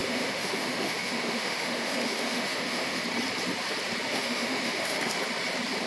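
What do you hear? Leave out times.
Steel ladle slowly stirring hot milk in a steel pot, with faint swishing of the liquid and a light clink or two of ladle on pot, over a steady hiss. The milk is being curdled with lemon-juice water to make chhena.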